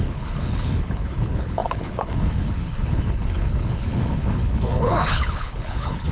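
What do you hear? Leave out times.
Wind buffeting the microphone on a boat at sea, a steady low rumble, with the sea and the boat underneath and a few faint ticks now and then.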